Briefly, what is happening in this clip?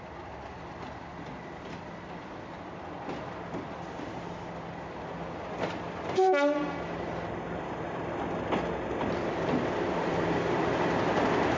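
Diesel locomotive approaching and passing close by with its train.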